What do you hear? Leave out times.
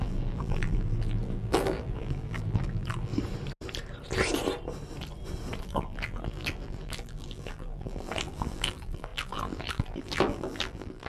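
Close-miked chewing and wet mouth smacks of a person eating rice and chicken curry, with many sharp clicks scattered throughout. Fingers also gather rice and gravy off a steel plate.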